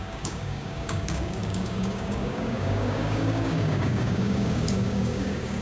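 A few scattered keystrokes and clicks on a laptop keyboard while a web page is brought up, over a low hum that swells through the middle.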